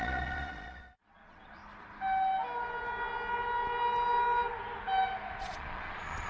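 Train horn: a held blast that cuts off abruptly about half a second in, then a two-tone horn sounding high, low, high over the rumble of a train on the track.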